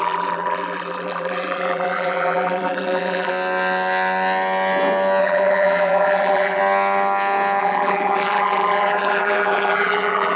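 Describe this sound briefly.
Large RC aerobatic plane's DLE-222 petrol engine and propeller running in flight, a steady drone whose pitch rises and falls slowly.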